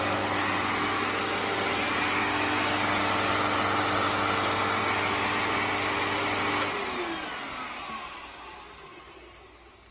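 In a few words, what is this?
vacuum cleaner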